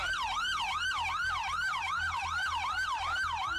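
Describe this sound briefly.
Police car siren on a rapid yelp.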